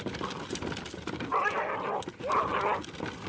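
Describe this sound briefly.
A boxer dog vocalizing with rough growling sounds in three bursts, the last one longer, over a crackling background.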